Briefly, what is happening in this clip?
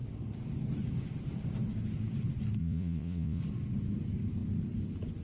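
Insects trilling steadily at a high pitch over a low outdoor rumble, with a few faint ticks and short chirps.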